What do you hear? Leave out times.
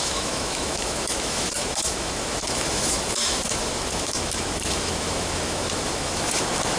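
Dry dead twigs and branches being snapped by hand.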